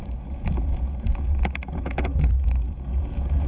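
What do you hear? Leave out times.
Bicycle ride noise picked up by a handlebar-mounted action camera on a cyclocross bike rolling over a bumpy dirt course: a continuous low rumble of wind and vibration on the microphone, with frequent sharp clicks and rattles as the bike jolts over the ground.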